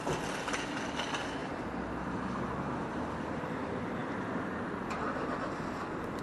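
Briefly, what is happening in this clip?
Street ambience: steady traffic noise from cars on the road alongside.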